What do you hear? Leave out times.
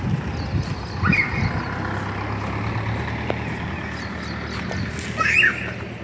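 Outdoor background with three short calls.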